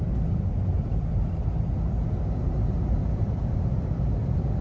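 Steady low rumble of a Kenworth T680 semi-truck's engine and tyres, heard from inside the cab while cruising along a road.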